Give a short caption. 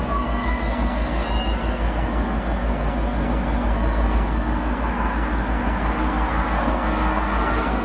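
Diesel locomotive hauling a loaded ore train on approach, its engine a steady low rumble with an even pulse.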